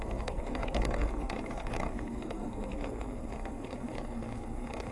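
Car driving on a paved road: steady tyre and engine noise with scattered light rattles and clicks, easing off a little toward the end.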